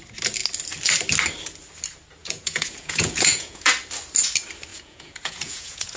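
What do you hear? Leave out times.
Insulating tape being ripped and peeled off a small transformer's copper windings: a crinkling, tearing sound in irregular bursts. Sharp clicks come in among the tearing as cutters snip at the tape and lead wires.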